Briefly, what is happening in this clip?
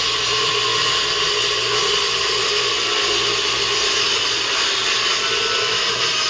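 Worm-drive circular saw cutting 3/4-inch plywood, running with a steady whine.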